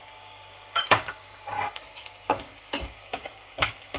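Metal slotted spatula stirring sliced onions in a stainless steel frying pan, knocking and scraping against the pan. After a quiet first second come irregular sharp clicks, about two a second.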